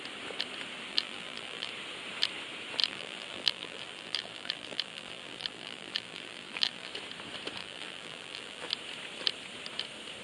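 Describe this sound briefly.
Footsteps on a loose, stony track.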